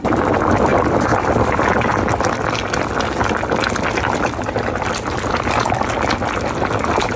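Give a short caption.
Pot of soup boiling on the stove: a steady bubbling with many small pops.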